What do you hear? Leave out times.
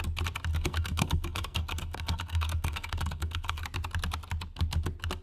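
Fast typing on 60% mechanical keyboards with brown tactile switches, in turn a Velocifire Mini with Outemu Browns, an Anne Pro 2 with Kailh Browns and an iKBC Poker 2 with Cherry Browns. Dense runs of key clacks are broken by several short silences where one typing clip gives way to the next.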